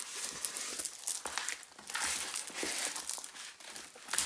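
Diamond painting canvas and its clear plastic protective cover crinkling as it is unrolled and pressed flat by hand, in irregular crackles.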